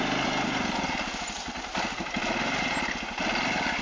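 Quad ATV engine pulling through deep mud, running steadily at first and then revving up in two louder surges, about two seconds and three and a half seconds in.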